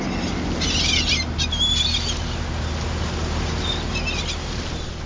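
Gulls calling a few times, short high cries, over the steady low drone of a shrimp boat's engine.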